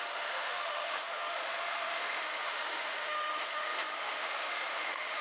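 Small motorboat running at speed: a steady rush of wind and water spray over the hull, with a faint steady whine from the engine beneath it.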